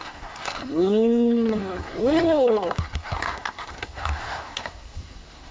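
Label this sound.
plastic packaging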